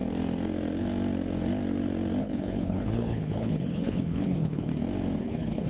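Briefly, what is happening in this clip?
Off-road dirt bike engine running hard, its pitch rising and falling again and again as the rider works the throttle and shifts along a rough trail.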